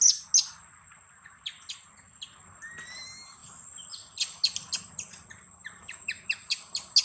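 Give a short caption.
Infant macaque crying.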